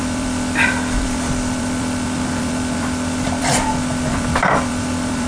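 Handling noises as a soap loaf and a metal wire soap cutter are moved about on a table: a few soft rustles and one sharp knock about four and a half seconds in, over a steady low hum.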